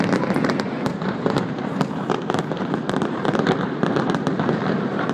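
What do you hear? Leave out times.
Aerial fireworks display.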